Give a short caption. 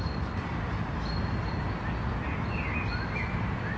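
City ambience.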